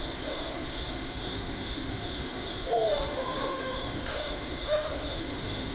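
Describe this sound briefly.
Steady outdoor insect chorus.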